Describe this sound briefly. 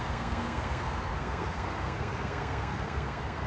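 Steady road-traffic noise from cars and trucks passing on a busy highway.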